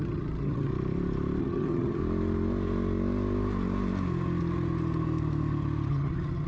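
Motorcycle engine running under throttle. Its pitch climbs for a couple of seconds, then drops sharply about three and a half seconds in and holds steady.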